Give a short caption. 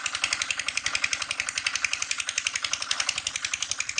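Engine-driven water pump running steadily on the bank with a fast, even clatter while it pumps water out of the fishing pit.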